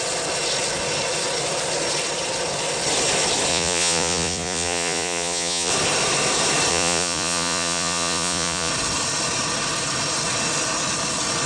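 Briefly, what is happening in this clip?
Agricultural spray plane's engine running close by, a steady loud noise with a high whine, changing abruptly several times.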